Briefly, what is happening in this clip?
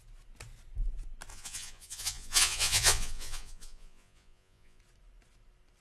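Cardboard trading cards being handled, slid and shuffled through the hands: scattered small clicks.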